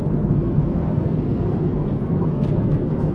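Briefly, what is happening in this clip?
Steady low rumble of a car driving along a city street: tyre and engine noise at cruising speed.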